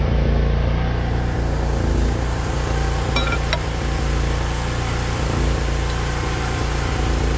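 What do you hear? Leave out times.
Portable generator engine running steadily at constant speed.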